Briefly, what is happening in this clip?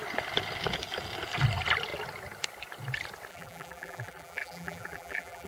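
Muffled water movement and bubbling heard from a camera underwater, with many scattered clicks and crackles and a few louder bubbly swells.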